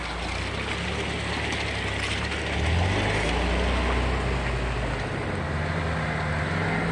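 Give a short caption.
Off-road 4x4 engines working slowly through deep mud, revving up and easing off.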